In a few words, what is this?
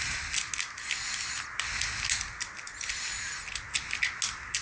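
lock pick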